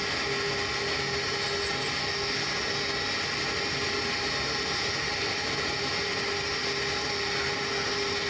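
Natural-gas HVAC heating unit running its pre-ignition startup stage: a steady mechanical whir and hum with several constant tones, and one small click near the end. It is the cycle that repeatedly fails to light the burner, the intermittent no-ignition fault.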